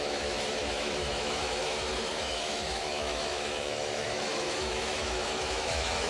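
A loud, steady engine drone that holds without a break.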